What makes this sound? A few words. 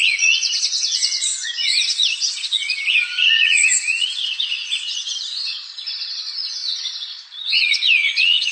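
songbird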